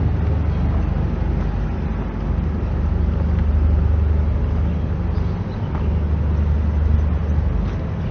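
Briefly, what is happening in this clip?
Steady low rumble of a motor vehicle with city street noise.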